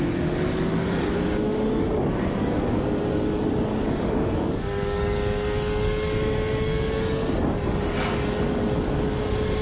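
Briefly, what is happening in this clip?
Sportbike engine pulling hard through the gears at full throttle.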